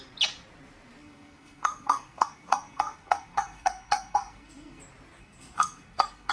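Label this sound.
parrot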